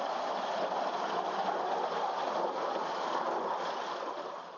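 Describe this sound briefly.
Idling diesel engines of the coupled Kiha 222 and Kiha 2005 railcars, a steady engine noise heard close beside the cars.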